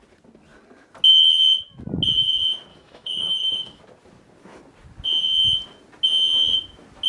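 System Sensor SpectrAlert P2415-75 fire alarm horn strobe sounding loud, high-pitched beeps in the temporal-three evacuation pattern: three half-second beeps, a pause, then three more. The system is in alarm because its manual pull station has been pulled.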